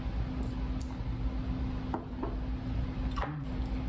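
People sipping hot tea from ceramic mugs and eating, with a few small clicks and mouth sounds over a steady low hum in the room.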